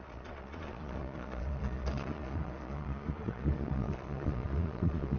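JCB 409 wheel loader's diesel engine running as it approaches while plowing snow, a low rumble growing slowly louder, with wind buffeting the microphone.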